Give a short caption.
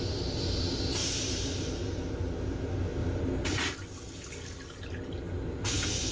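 M7 railcar toilet flushing.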